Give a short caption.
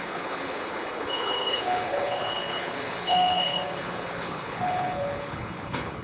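Metro train running through a tunnel, heard from inside at the front window.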